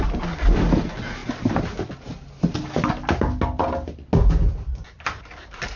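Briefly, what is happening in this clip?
Unboxing noises: a cardboard box and its foam packing being handled as an oil-filled radiator heater is unpacked, with irregular rustling, scraping and knocks.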